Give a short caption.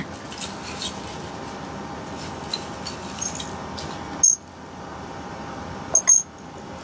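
A kitten's collar jingling in short, high tinkles as the kitten steps along a wooden shelf and climbs down onto a cabinet, with light knocks of its paws on the wood scattered among them.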